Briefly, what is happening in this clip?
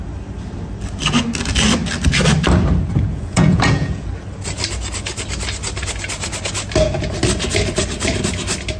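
Hand food preparation for dumplings.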